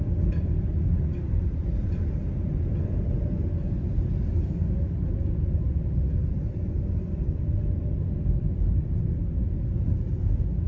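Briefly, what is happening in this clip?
Car engine and tyre rumble heard from inside the cabin while driving slowly in city traffic.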